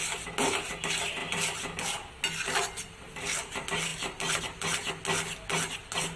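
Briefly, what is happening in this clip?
Metal spoon stirring and scraping thick, cooking mango custard halwa against the sides of a metal pan, a run of wet scraping strokes with an occasional knock of spoon on pan.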